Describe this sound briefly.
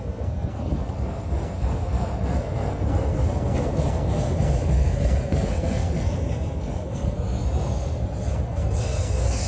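Freight train of autorack cars rolling past close by: a steady, loud rumble of steel wheels on the rails.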